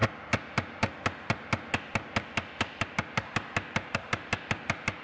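Meat mallet pounding activated-charcoal tablets in a freezer bag on a wooden board: a long run of rapid, even blows, about five a second, loud.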